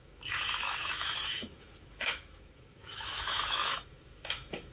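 A person breathing heavily close to the microphone: two long, hissy breaths, with a single sharp click between them and a few faint ticks near the end.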